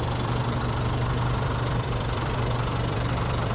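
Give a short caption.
Heavy diesel engine idling steadily with a low, even knock, its pitch and tone jumping abruptly a few times.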